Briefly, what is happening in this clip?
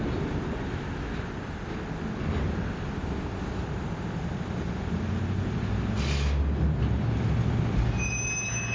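Freight cars (centerbeam flatcars and a covered hopper) rolling slowly past close by: a continuous rumble of steel wheels on rail with scattered clacks over the joints.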